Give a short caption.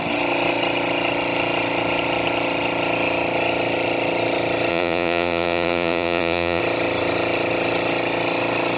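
Small air compressor running steadily and pumping air through a hose into a pressure gauge.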